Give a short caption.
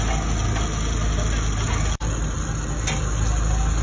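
Off-road vehicle engine idling, a steady low hum.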